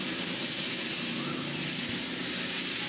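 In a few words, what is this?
ambient noise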